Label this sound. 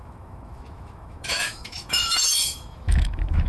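metal tools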